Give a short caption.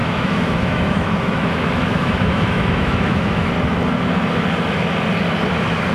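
Wind rumbling on the microphone.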